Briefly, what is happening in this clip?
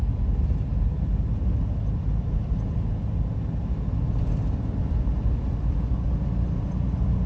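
Steady low rumble of a semi-truck's engine and tyres heard from inside the cab while driving at highway speed.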